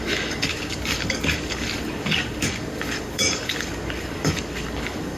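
Eating utensil clinking and scraping against a salad bowl as a dressed salad is mixed: a handful of sharp clinks with soft scraping between.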